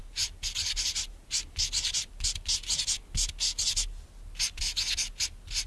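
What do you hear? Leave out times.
Marker pen writing.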